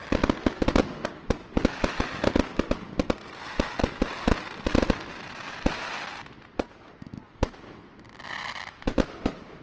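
Fireworks finale: a rapid barrage of aerial shell bursts with crackling stars, thinning out after about six seconds to a few last scattered bangs.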